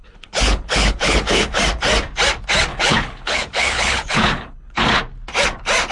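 Cordless drill driver running in short repeated bursts, several a second, as it drives screws through wooden bed slats into the steel beam beneath.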